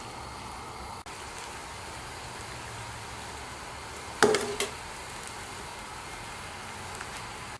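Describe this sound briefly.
Hot sauce being ladled over a tray of fish, with a faint steady sizzle and a few sharp clinks of a metal ladle against the pot.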